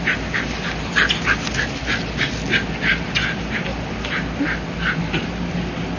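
Young puppies crying in a quick, steady series of short, high squeaks, about three or four a second, over a low, steady background hum.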